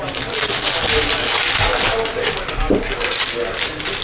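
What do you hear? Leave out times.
Stacks of baseball trading cards being handled: card stock rustling and sliding, with irregular light taps as stacks are set down on the table.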